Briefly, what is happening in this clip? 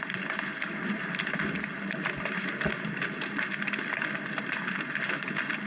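Underwater ambience picked up through an action camera's waterproof housing.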